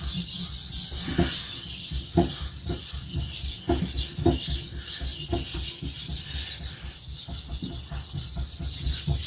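Chinese cleaver's blade being stroked back and forth on a fine whetstone of about 2,000–3,000 grit, a soft repeated rubbing scrape with each pass. The strokes smooth away the shoulders behind the edge.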